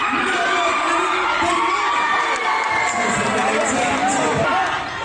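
Crowd of spectators shouting and cheering at a basketball game, many voices overlapping; the noise dips briefly about four and a half seconds in, then picks up again.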